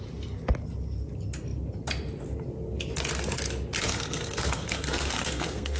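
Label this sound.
handling noise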